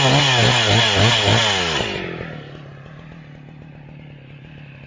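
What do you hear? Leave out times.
Husqvarna 181 SE two-stroke chainsaw cutting through a pine log at full throttle, its pitch dipping and rising again as the throttle is eased and reapplied between cuts.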